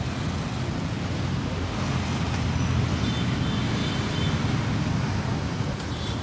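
Steady street din with a low traffic-like rumble and hiss, holding level throughout.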